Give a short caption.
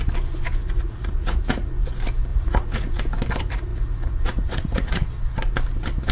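Tarot cards being shuffled by hand: a quick, uneven run of light card snaps and flutters over a low steady hum.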